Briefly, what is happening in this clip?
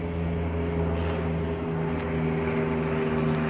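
A steady engine drone.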